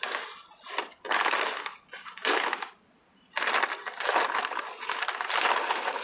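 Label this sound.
fertilizer bag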